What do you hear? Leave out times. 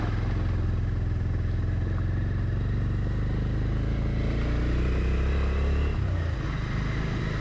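Motorcycle engine running while riding.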